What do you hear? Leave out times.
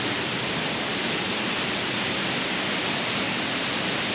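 An 82-foot waterfall pouring into a plunge pool: a steady, even rush of falling water.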